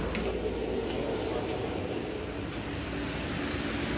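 Steady rumble and hum inside a Long Island Rail Road M9 electric railcar, with a couple of faint clicks.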